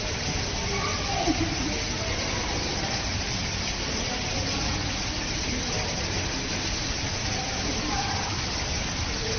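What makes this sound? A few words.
ambient noise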